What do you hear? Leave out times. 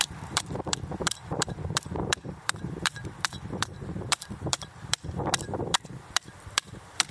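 A medieval-style axe hewing the edge of a red oak board held upright on a log.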